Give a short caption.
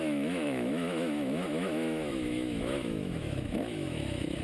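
Yamaha YZ250F dirt bike's four-stroke single-cylinder engine being ridden on a trail, its revs rising and falling over and over as the throttle opens and closes.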